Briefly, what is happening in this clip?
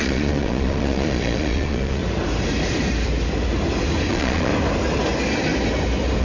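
Freight train of tank cars rolling past close by: a steady rumble of steel wheels on rail, with clickety-clack over the rail joints and brief faint wheel squeals now and then.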